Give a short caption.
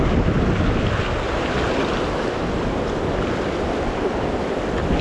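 River water rushing steadily over a shallow rapid, with wind buffeting the microphone at times.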